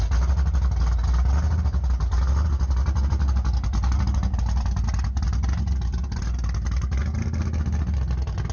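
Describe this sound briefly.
Loud, steady idle of the 1940s Ford hot rod's engine, running without any rise or fall.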